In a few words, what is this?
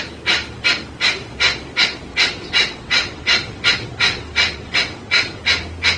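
breathing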